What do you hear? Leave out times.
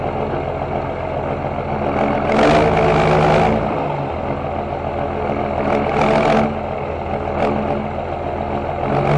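John Deere 6820 tractor's six-cylinder diesel engine running, its note stepping up and down several times.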